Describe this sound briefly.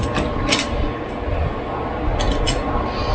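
Steel pliers clicking and clinking against the rusty universal-joint yokes of a double cardan driveshaft clamped in a bench vise: a string of sharp metal clicks.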